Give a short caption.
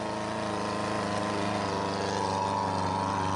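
An engine running at a steady speed, loud and close.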